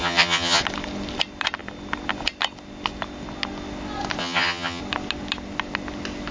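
Irregular sharp clicks and pops, a few a second and loudest around one and a half to two and a half seconds in, over a steady low hum.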